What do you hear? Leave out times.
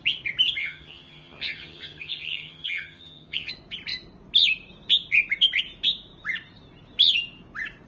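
Red-whiskered bulbuls in a singing duel, giving repeated short phrases of quick, chirpy whistled notes with brief pauses between them.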